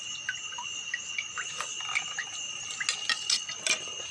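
Small drips and light splashes of shallow stream water around wading feet, with a cluster of sharper clicks and splashes about three seconds in. A steady high-pitched trill runs underneath.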